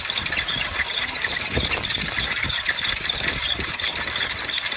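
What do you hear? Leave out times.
Wooden whirligigs turning in the wind: a steady, fast rattling whir of spinning propellers and clattering moving parts.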